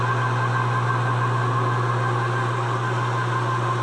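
Metal lathe running at steady speed with a steady low hum, spinning an off-centre Triumph Tiger Cub cylinder head with a counterweight fitted. This is a test run to check how well the work is balanced.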